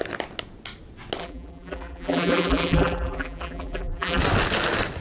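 Clear plastic bag around a cross-stitch kit crinkling and rustling as it is handled, with a few light clicks and taps at first, then two loud bouts of rustling about two seconds in and again near the end.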